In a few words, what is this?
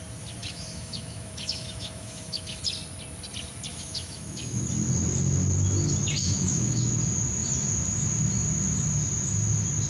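insects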